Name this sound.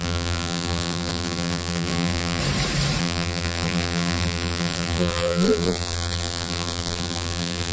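water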